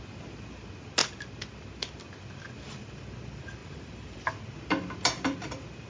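Small sharp clicks and taps of a plastic lipstick tube and its cap being handled and opened: one click a little after half a second in, then a quick cluster of clicks around four and a half seconds in, the loudest of them there.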